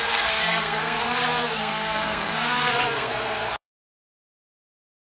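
DJI Spark mini quadcopter hovering close by, its four propellers giving a steady buzzing whine that wavers slightly in pitch as the motors adjust. The sound cuts off suddenly a little over three and a half seconds in.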